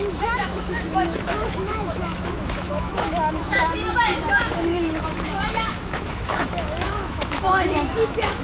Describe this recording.
The "Musée de Sèvres" station. A group of children is climbing the stairs. A train is arriving, people is going inside and the train leaves.